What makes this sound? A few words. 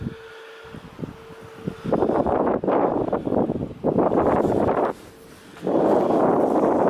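wind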